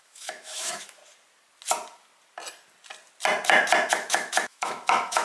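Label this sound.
knife chopping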